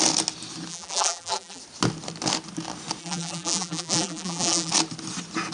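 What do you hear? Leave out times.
MF8 Gigaminx puzzle being turned by hand: quick, irregular clicking and clacking of its plastic layers as they are twisted, with brief pauses between runs of turns.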